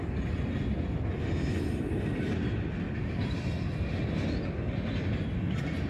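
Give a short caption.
Freight train cars rolling past: a steady rumble and clatter of steel wheels on the rails, with brief high-pitched wheel squeals now and then.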